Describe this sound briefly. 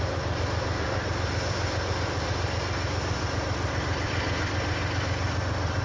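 Amtrak diesel-electric locomotives running as the passenger train pulls slowly away, a steady, evenly pulsing low engine rumble.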